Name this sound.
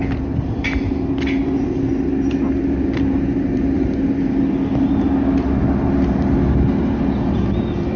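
machine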